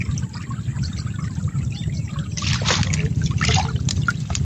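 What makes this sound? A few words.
water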